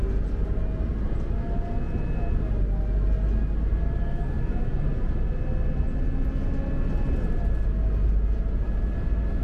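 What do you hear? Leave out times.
City bus in motion heard from inside the cabin: a steady low rumble of engine and road noise, with a faint whine that rises and falls in pitch.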